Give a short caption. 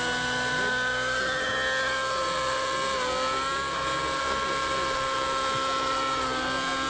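Nitro-engined RC helicopter in flight: the engine and rotors make a steady high whine whose pitch sways up and down as it is flown through fast passes and loops.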